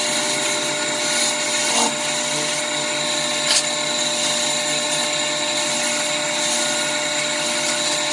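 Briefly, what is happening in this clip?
Electric wood lathe running with a steady motor hum while a hand-held turning chisel cuts a spinning wooden spindle, a continuous hiss of shaving wood that grows and eases as the tool is moved along the piece.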